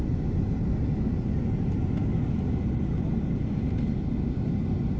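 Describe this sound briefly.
Passenger jet cabin noise: a steady low rush of engine and airflow with a faint high steady whine.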